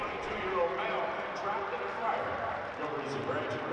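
Stadium crowd chatter: many voices talking at once, none of them clear.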